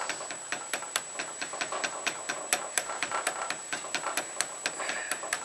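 Light, rapid ticking: short clicks, about four or five a second and uneven in strength, over a faint steady high-pitched whine.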